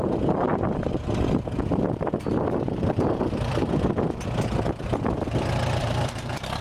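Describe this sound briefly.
1954 Farmall Super M-TA tractor's four-cylinder engine running steadily, with an even low exhaust beat.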